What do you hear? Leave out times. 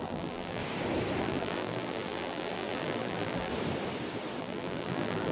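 Sea surf washing on the shore, mixed with wind rumbling on the microphone.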